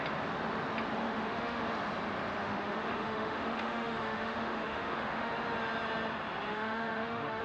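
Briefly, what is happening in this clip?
Excavator's diesel engine running steadily under load, a low hum that wavers a little in pitch over a constant rushing noise, with a few faint ticks.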